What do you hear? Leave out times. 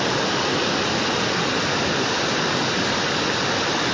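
Torrent of floodwater rushing and pouring over a wall, a steady loud wash of water noise.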